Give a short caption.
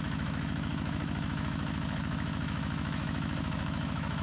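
Kubota RT 140 walking tractor's single-cylinder diesel engine running steadily under load, as its cage wheels work the tractor through flooded paddy mud.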